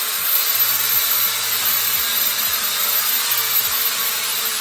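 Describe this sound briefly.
E88 Pro mini quadcopter's motors and propellers whining steadily as it hovers, the pitch shifting slightly as it manoeuvres.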